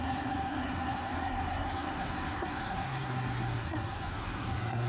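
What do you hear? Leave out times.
Tata tipper truck's diesel engine running steadily with a steady high whine while the hydraulic hoist raises the loaded body to tip out soil.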